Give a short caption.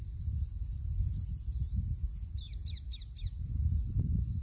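Outdoor ambience dominated by wind rumbling on the microphone, over a steady high-pitched drone of insects.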